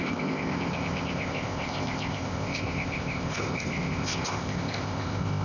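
A few light plastic clicks, the sharpest about halfway through, as the plastic air-filter backing plate with its primer bulb is fitted back onto a Briggs & Stratton mower engine's carburetor. Under it, a faint steady hum and rapid high chirping.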